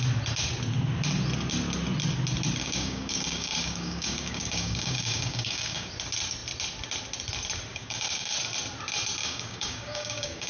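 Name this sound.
mustard seeds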